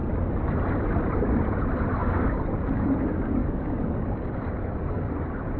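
Churning white water of a fast mountain stream heard from underwater: a steady, dull rush with little treble.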